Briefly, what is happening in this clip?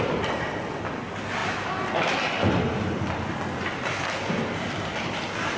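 Ice hockey play: skate blades scraping across the ice, with scattered knocks of sticks and puck.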